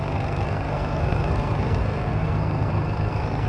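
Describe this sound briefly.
Triumph Bonneville parallel-twin motorcycle engine running on the road.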